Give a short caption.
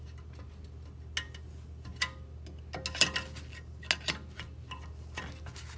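Screwdriver tip clicking, scraping and clinking against the spring-loaded retaining clip of a Mercedes C300 W205 rear brake caliper as the clip is pried out: irregular metallic ticks, some ringing briefly, over a faint low steady hum.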